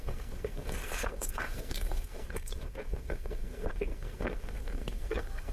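Close-miked chewing of a frozen ice-cream treat: a run of short, irregular wet clicks and crunches in the mouth, with a brief hiss about a second in.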